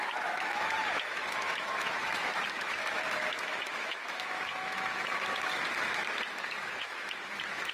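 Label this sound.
audience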